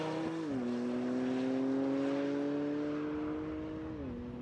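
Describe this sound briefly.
A Porsche 911 Turbo and another supercar launching from a standing start and accelerating hard, engines climbing in pitch and dropping back at each upshift, several times over.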